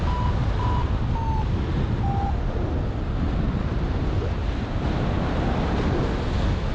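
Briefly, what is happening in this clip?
Airflow rushing over the microphone in flight, with a paragliding variometer beeping its climb tone.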